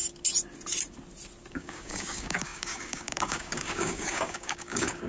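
Handling noise: scattered light clicks and rustling as a clear plastic organizer drawer is handled and the phone is moved about.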